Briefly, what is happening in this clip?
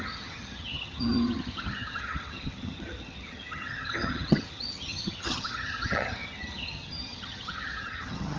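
Night swamp chorus of frogs and toads: many short calls scattered throughout.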